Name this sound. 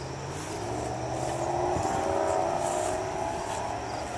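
engine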